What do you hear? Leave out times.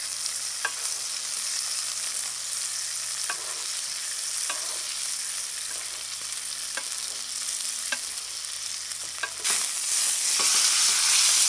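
Ribeye steak sizzling in butter in an enamelled cast-iron pan, a steady hiss dotted with small crackles and clicks as it is basted.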